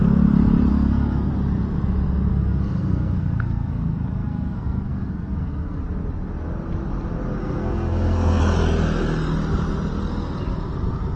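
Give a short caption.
Motor scooters and small motorcycles running along a narrow lane.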